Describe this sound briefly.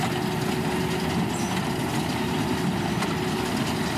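Tractors (Deutz-Fahr Agrotron and New Holland TM155) running under load as they pull Massey Ferguson 185 square balers through barley straw. There is a steady engine and machinery drone with a constant whining tone that dips briefly now and then.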